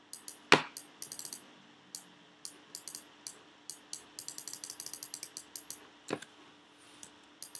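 Bursts of light, rapid clicking from a computer mouse and keyboard being worked, with a louder knock about half a second in and another a little past the middle.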